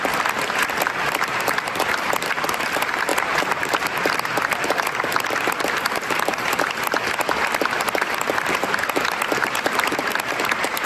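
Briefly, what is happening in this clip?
Audience applauding: dense, even clapping that holds steady without a break.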